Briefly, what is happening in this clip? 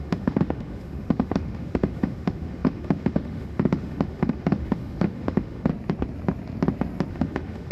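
Fireworks display going off.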